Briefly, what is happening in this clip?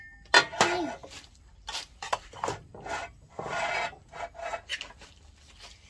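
Kitchenware clatter: a metal spoon scraping and knocking in a pot of cooked rice.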